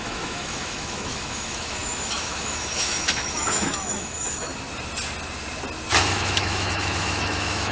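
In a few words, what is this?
diesel locomotive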